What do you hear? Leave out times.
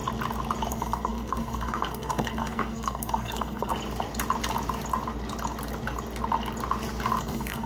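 Keurig single-serve coffee maker dispensing a thin stream of water into a ceramic mug, trickling and dripping irregularly, over a steady low hum. This is the fresh-water flush stage of the descaling cycle.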